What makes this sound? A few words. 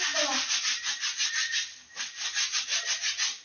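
hand laundry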